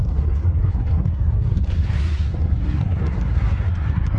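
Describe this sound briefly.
Loud, steady deep booming rumble from a show's sound system.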